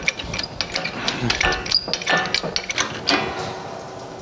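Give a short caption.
Metal clicks, clinks and rattles of steel parts being handled at a hydraulic press as it is set up to push a cut shaft out of a cast iron pulley hub.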